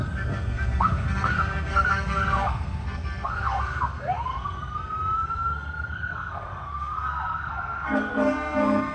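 Several emergency vehicle sirens sounding at once over engine rumble, short rapid whooping chirps overlapping with long rising and falling wails. From about eight seconds in, a low horn sounds in a run of short blasts.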